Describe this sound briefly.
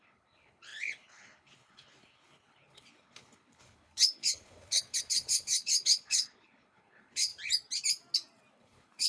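Caged cockatiels chirping: short, high calls, some in quick runs of several at a time, others single notes with a few rising sweeps, scattered throughout.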